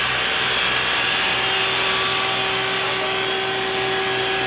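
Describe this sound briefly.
Isuzu FVZ water tanker truck's pump running hard and its roof-mounted water cannon spraying a high-pressure jet: a loud, steady rushing hiss with a steady whine and a low pulsing beneath.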